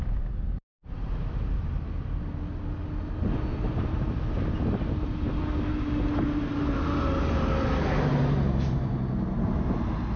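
Steady road and engine noise of a moving vehicle, heard from inside, with a heavy low rumble. It cuts out completely for a moment about a second in.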